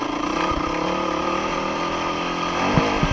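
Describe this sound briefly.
Dirt bike engine being ridden hard, revving up and down as the throttle is opened and chopped, with a few brief drops off the throttle and occasional sharp knocks from the bike.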